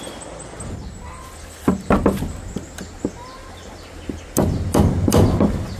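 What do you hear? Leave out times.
A tool striking wood: a few scattered blows.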